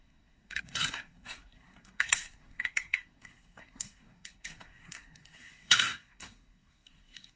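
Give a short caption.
Hard plastic Lego Duplo pieces clicking, knocking and clattering as they are handled.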